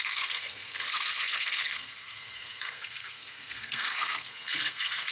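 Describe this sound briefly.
Tap water running into a sink while a dirty aquarium filter sponge is rinsed under it.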